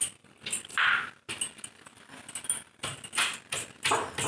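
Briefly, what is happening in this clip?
Stone pestle pounding soaked dried red chillies and salt in a heavy stone mortar. A few scattered knocks come first.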